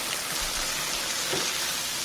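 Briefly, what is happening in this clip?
Pinto beans and their broth sizzling in a frying pan of hot fat and softened onions, stirred with a wooden spoon.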